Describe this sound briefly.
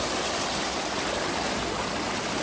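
Sea surf washing over shoreline rocks, a steady rush of water.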